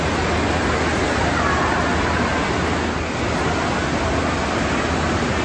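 Steady rushing of water from a FlowRider surf simulator's sheet wave pouring up its padded ramp, with a low hum underneath.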